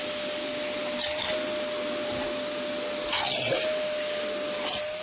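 Vacuum cleaner running with a steady whine, broken by a few short louder rushes of air, the longest about three and a half seconds in, as the nozzle sucks at a St Bernard puppy's loose skin.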